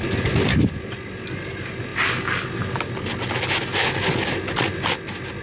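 A thump and rustle about half a second in, then scattered light clicks and scrapes; no bird call yet.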